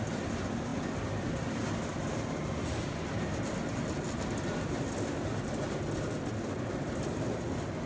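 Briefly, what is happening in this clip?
Bradbury / Herr Voss steel-coil cut-to-length line running: a loud, steady machinery drone with a constant hum.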